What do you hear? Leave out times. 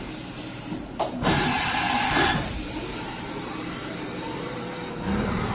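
Doosan DNM-400 CNC vertical mill traversing its axes under a test program: a steady mechanical hum of the axis drives as the table and spindle head move.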